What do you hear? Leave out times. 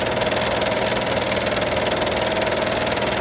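Film projector running: a steady mechanical whir and hum that holds constant throughout.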